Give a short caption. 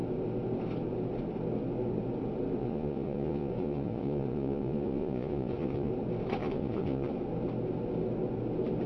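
Steady low room hum, with a few faint taps and clicks from kittens playing among their toys and a plastic top hat.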